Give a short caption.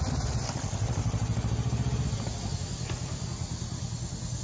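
Honda Rebel 500's parallel-twin engine running as the motorcycle is ridden, a steady pulsing beat.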